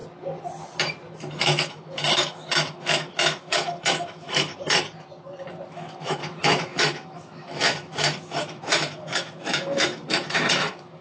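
Tailoring scissors cutting through cotton fabric in a quick run of snips, about two to three a second. The blades click shut each time, and the snipping stops about a second before the end.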